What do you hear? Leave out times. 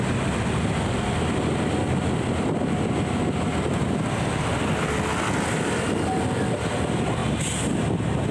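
Riding on a motorcycle: loud, steady wind rush on the microphone with engine and road noise underneath.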